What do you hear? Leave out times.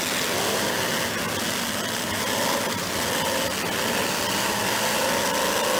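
Several demolition-derby car engines running together, with revs rising and falling now and then.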